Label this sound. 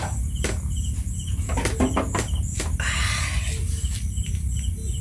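insect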